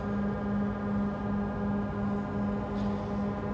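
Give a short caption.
Steady machinery hum of an ice arena: a low droning tone that pulses evenly, with higher steady tones above it. Faint scrapes of skate blades on the ice come now and then.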